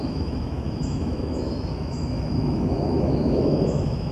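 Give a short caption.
Outdoor ambience in trees: insects trill steadily and thinly.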